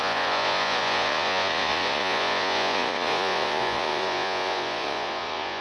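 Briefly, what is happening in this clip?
Train passing close below and running off down the track.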